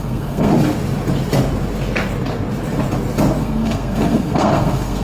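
A few soft knocks and clicks from a marker pen writing on the lid of a plastic food container, the loudest about four and a half seconds in.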